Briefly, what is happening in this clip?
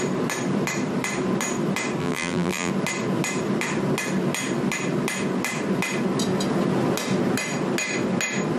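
Hand hammer striking red-hot 1095 steel bar on an anvil, forging a knife blade.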